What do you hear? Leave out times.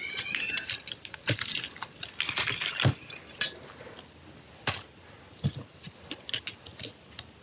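Small tools and tablet parts being handled on a work surface: scattered sharp clicks and taps with some scraping.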